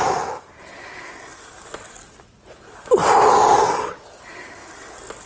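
A man breathing out hard twice, about three seconds apart, each a loud rush of breath lasting about a second. These are the forced exhales that go with pulling an ab wheel back in during rollouts.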